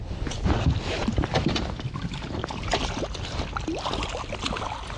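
Irregular knocks, clicks and light splashing as a fish landing net is worked over the side of a small boat and dipped into the water.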